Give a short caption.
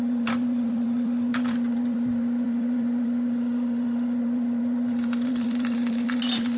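A steady, even hum, one pure low tone with a faint higher overtone, runs throughout. Under it, oil sizzles gently in a non-stick frying pan of garlic and green chilli.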